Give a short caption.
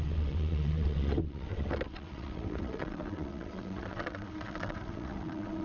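Hong Kong double-decker tram running along its rails, heard from on board.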